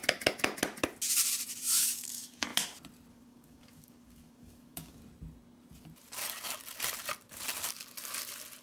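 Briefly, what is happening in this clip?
Plastic cling wrap crinkling, rustling and tearing as it is handled.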